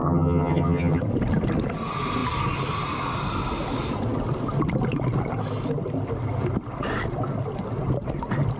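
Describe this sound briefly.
Scuba diver breathing through a regulator underwater.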